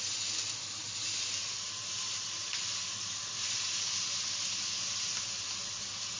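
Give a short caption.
Stuffed minced-meat patty (bifteki) sizzling steadily in a ridged grill pan as it finishes cooking.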